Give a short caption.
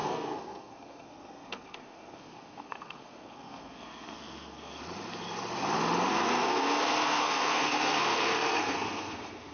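A 1977 Ford F-150 4x4 pickup's engine pushing through deep snow.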